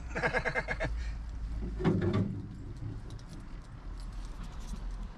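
Pickup truck cab rolling slowly over a rough woods trail: a steady low engine and road rumble, with a louder jolt about two seconds in and light rattling and jingling of loose keys and items.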